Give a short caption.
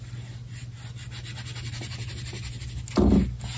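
A wad of tissue wiping dry-erase marker off a whiteboard: a faint, steady rubbing over a low hum.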